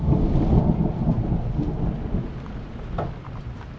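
A low rolling rumble of thunder that swells in the first second and fades away over the next few seconds.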